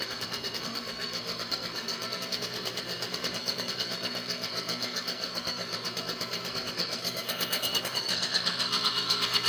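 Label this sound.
moped engine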